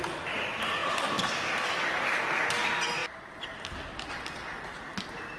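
Table tennis rallies: the ball clicking sharply off bats and table, a hit roughly every half second. For the first three seconds the hits sit over a loud, even noise with brief squeaks. That noise cuts off suddenly about three seconds in, leaving the clicks clear over a quieter hall.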